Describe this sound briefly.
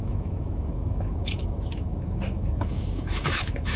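Chewing crunchy crackers, with scattered crinkles, scrapes and clicks of plastic food packaging being handled, over a steady low hum.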